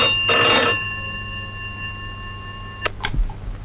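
Old black rotary telephone's bell ringing in two quick bursts, then ringing out and fading. About three seconds in it stops with two sharp clicks as the handset is picked up.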